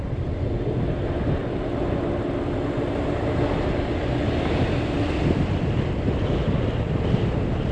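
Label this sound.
wind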